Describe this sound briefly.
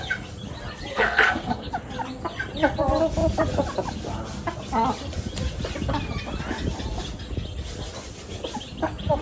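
A flock of chickens clucking now and then as they feed, with short calls scattered irregularly through it.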